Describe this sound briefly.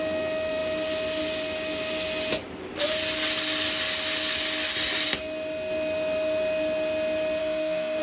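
Handheld plasma cutter cutting steel saw-blade plate.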